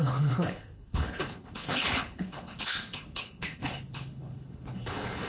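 A short vocal sound, then a thump about a second in and a run of quick rustles and knocks from a playful scuffle close to the microphone. Near the end it cuts to the steady hum of an airliner cabin.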